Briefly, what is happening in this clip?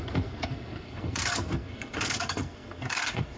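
Socket ratchet clicking in short, irregular bursts as it is worked back and forth, snugging down a nut on a dishwasher heating element until the element no longer wobbles and its seal tightens.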